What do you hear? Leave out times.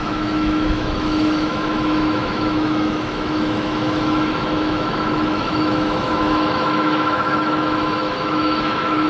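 Boeing 787-9's GE GEnx-1B turbofan engines running at taxi idle: a steady jet whine with a hum and a higher ringing tone over a rushing noise.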